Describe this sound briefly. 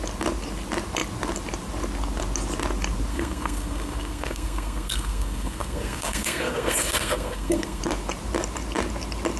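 Close-up eating sounds.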